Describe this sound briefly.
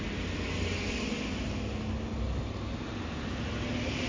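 A line of cars, SUVs and trucks driving past one after another: engines running under a steady low rumble, with tyre hiss on the wet road swelling and fading as each vehicle goes by.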